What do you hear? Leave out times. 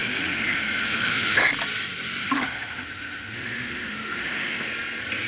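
Can-Am ATV engine running under the rider's throttle, its pitch rising and falling as it is ridden over rough ground.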